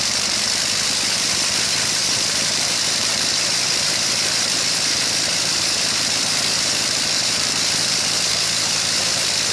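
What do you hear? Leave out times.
A 1917 Clerget 9B nine-cylinder rotary aircraft engine running steadily with its propeller turning, loud and unbroken throughout.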